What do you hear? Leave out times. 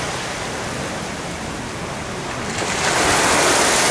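Waves of a very high tide on the River Mersey washing against the river wall.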